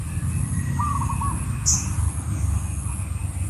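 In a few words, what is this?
bird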